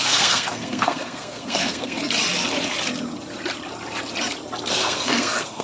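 Water splashing and sloshing in three bursts, each lasting about a second or less.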